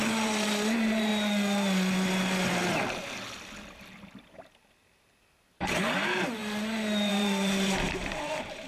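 Onboard sound of the Pro Boat Miss Geico 29 RC catamaran's 1500kv brushless electric motor: a whine that comes in abruptly under throttle and holds steady for about three seconds, then dies away. It starts again about five and a half seconds in, the pitch swooping up and back down as the motor spins up before settling, and once more near the end.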